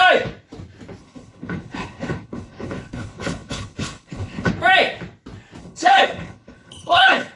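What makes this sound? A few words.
punching dummy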